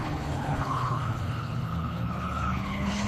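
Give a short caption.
Motorcycles riding one after another through a tight bend, engines revving with pitch repeatedly rising and falling as the riders ease off and accelerate.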